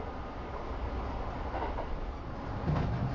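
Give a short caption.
Kintetsu limited express train running, heard from inside the car: a steady rumble with the wheels clicking over rail joints.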